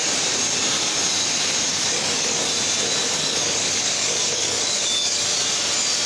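CNC drilling machine drilling a large metal flange under flood coolant: a loud, steady whir and hiss of the spindle, cutting and coolant spray, unbroken throughout.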